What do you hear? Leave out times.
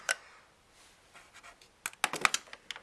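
Toy Hotpoint washing machines handled close up: scattered clicks, taps and knocks of their plastic parts.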